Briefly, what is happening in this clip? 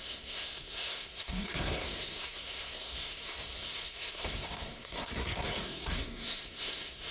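Fried rice sizzling in an iron wok, with a steady high hiss.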